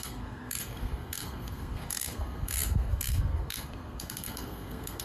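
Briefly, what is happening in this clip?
Hand socket ratchet clicking in short bursts as it is swung back and forth on a fastener, about a dozen strokes.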